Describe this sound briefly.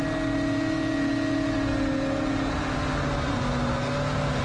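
Racing hovercraft's engine and lift/thrust fan running hard, heard from on board.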